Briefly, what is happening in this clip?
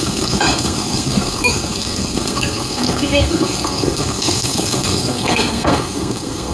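Metal ladle and spoon clinking against a ceramic bowl as hot pot broth and vegetables are served, several sharp clinks spread out, over a steady hiss of the broth simmering.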